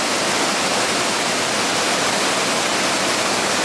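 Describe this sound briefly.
Tiered rainforest waterfall and the rapids below it, water rushing steadily over rock ledges and stones.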